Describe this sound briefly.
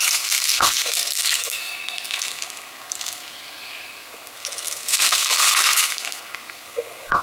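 Plastic packaging and bags crinkling and rustling as they are handled and packed, in two stretches.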